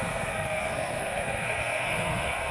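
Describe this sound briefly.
Airbus A320-216 airliner's twin CFM56 turbofan engines running steadily at low power as it rolls slowly along the runway.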